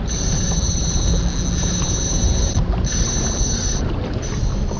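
Spinning reel's drag screaming in a high, steady whine as a big hooked fish pulls line off, breaking off for a moment about three and four seconds in. A steady low rumble from the jet ski and the water runs underneath.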